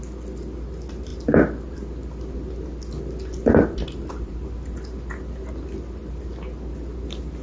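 Bengal cat eating from a stainless steel bowl: soft wet chewing and small licking clicks. Two louder thumps come about two seconds apart, near one and a half and three and a half seconds in.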